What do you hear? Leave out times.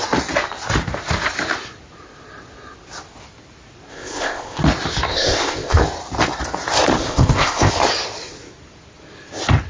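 Used sneakers being handled on a carpet: hands lifting, turning and setting down the shoes, with bursts of fabric and lace rustling and a few soft thumps, separated by short pauses.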